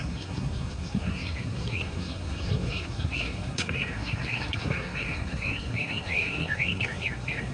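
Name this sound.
horse hooves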